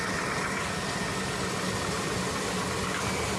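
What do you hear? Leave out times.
A GMC 5.7 L Vortec small-block V8 idling shortly after a cold start, with a loud, fast tick-knock running through it: pretty noisy. This is the cold-engine noise that fades as the engine warms, which the owner takes for piston slap, though some would call it rocker or lifter noise.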